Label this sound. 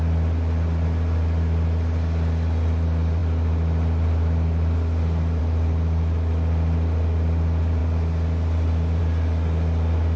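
band saw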